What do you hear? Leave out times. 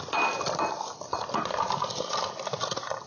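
Diced onion being tipped from a plastic container into a glass bowl.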